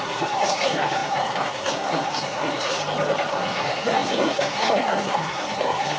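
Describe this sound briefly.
Automatic turntable bottle filling and capping machine running: a steady mechanical whirr over a low hum, with scattered faint clicks from the rotary table and capping head.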